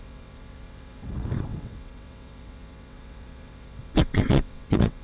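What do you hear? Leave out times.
Steady electrical mains hum on the recording line.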